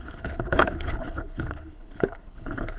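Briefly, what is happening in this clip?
Underwater clicking and crackling.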